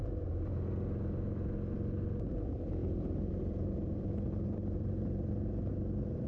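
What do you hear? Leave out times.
Harley-Davidson Sportster V-twin engine under way on the road.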